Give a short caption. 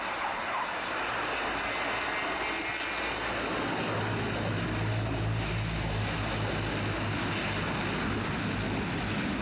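Transall C-160's twin turboprop engines running with a high turbine whine as the transport comes in to land.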